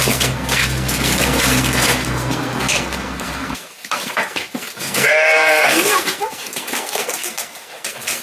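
A low steady hum with scattered knocks, which cuts off suddenly partway through; then a sheep bleats once, long and quavering, the loudest sound, followed by a few more knocks.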